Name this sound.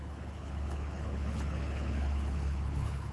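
vehicle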